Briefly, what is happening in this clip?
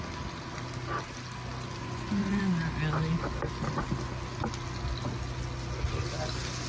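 Food frying in a skillet on a Coleman camp stove.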